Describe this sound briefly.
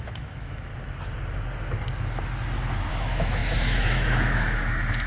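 A car passing by.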